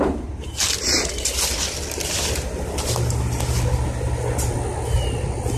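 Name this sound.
footsteps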